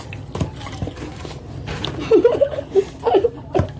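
Children chuckling and giggling in a few short bursts, loudest a little past halfway, with small clicks in between.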